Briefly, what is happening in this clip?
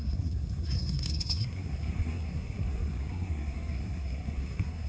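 Steady wind rumble on the microphone.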